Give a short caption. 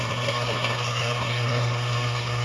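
Maxtor DiamondMax 17 7200 RPM hard drive spinning with a steady low buzz, normal for this model, over a hiss, with a few faint ticks of head activity.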